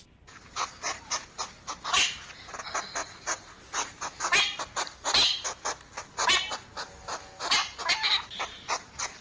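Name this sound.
snake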